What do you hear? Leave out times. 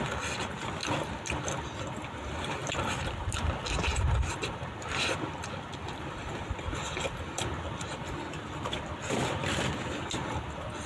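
A person eating with their hands: faint, irregular clicks and small smacks from picking kernels off a corn cob and chewing.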